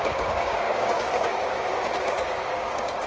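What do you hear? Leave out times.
G-scale model coal train rolling steadily past.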